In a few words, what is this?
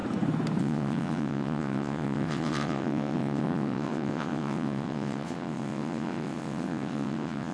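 lumber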